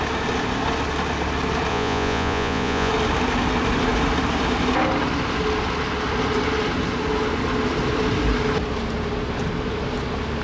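Engine of road-repair machinery running steadily: a constant drone with a held note over an even street hiss. The background shifts abruptly about four and a half and eight seconds in.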